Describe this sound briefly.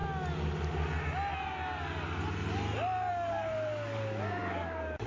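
An open-top jeep's engine runs with a steady low pulse.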